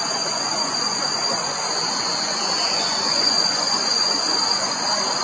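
Forest insect chorus: several unbroken high, shrill pitches from cicadas or crickets, over an even, steady rushing noise.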